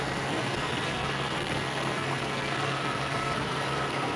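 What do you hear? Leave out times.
Helicopter in flight: steady, loud engine and rotor noise with a low hum and a thin, steady high whine.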